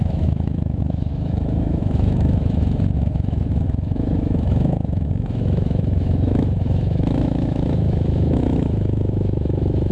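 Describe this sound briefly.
Yamaha Raptor 700 ATV engine, a single-cylinder four-stroke, running hard as the quad rides a dirt trail.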